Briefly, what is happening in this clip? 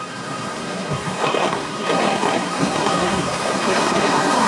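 Ride-on miniature railway train running towards the listener and passing, its running noise on the track growing louder.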